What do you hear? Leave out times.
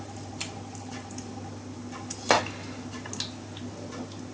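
Spoon spreading minced-meat tomato sauce over lasagne sheets: faint wet squishes and small clicks.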